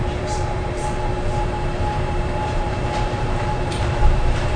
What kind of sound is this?
Small General Store